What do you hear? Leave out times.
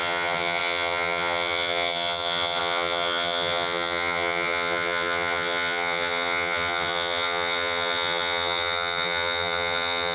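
Milling machine cutting a groove in a wooden tool handle with a three-quarter-inch end mill ground to a file's angle. The spindle runs steadily with a whine while the cutter chews through the wood.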